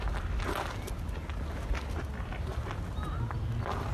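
Footsteps of a person walking on an outdoor path: a few soft, irregular steps, the loudest about half a second in, over a low steady rumble.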